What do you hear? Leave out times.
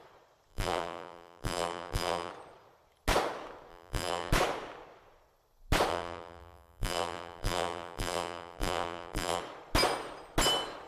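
A custom Glock 17 Gen 3 9mm pistol firing about two dozen shots at a steel target, with the plate clanging.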